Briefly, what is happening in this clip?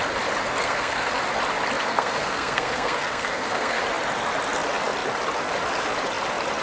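Fast-flowing river water rushing over rocks in a rapid: a steady, even rush of splashing water.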